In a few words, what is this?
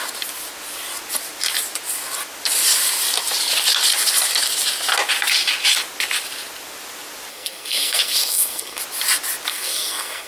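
paper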